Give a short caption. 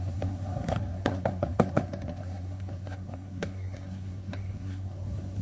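Hands handling small plastic toy pieces, setting them down and fitting them together: scattered sharp clicks and taps in small clusters over a steady low hum.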